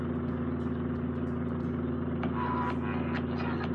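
A steady low hum made of several even tones, unchanging throughout, under faint room noise.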